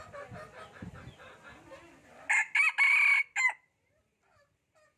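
Junglefowl-type rooster clucking in a quick run of soft notes, then crowing once about two and a half seconds in: a loud, short crow of just over a second, broken into a few parts.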